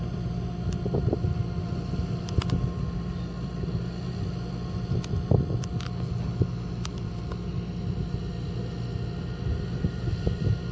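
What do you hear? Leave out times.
Fendt 927 Vario tractor's 7.8-litre turbocharged six-cylinder diesel running steadily under load as it pulls a water tanker.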